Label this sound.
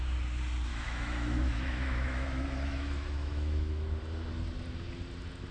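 car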